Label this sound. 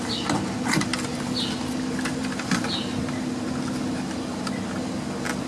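horn button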